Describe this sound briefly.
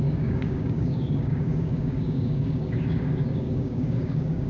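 Steady low outdoor rumble with a few faint, short bird chirps scattered through it.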